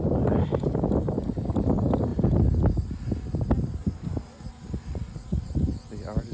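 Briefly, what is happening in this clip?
Wind buffeting the microphone with a loud, uneven rumble, mixed with indistinct voices.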